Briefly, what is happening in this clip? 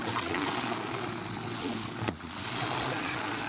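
Boat motor idling with a steady low hum, under water and wind noise.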